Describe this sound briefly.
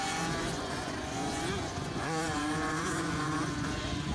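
Several 50cc two-stroke youth motocross bikes riding along the track, their engines revving with the pitch rising and falling as the riders work the throttle.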